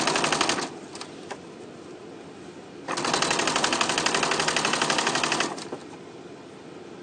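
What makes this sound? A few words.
sewing machine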